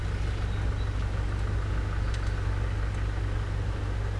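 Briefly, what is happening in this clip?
A steady low hum, with a few faint light clicks as small rig components are handled.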